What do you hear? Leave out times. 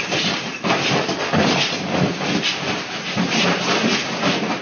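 A small dog scrambling about on a bed: continuous irregular rustling of pillows and duvet and soft thumps of its paws on the mattress.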